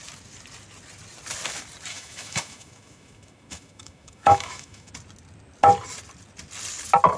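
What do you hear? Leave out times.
Machete chopping through the bases of harvested lemongrass clumps on a wooden board. Sharp single chops in three clusters.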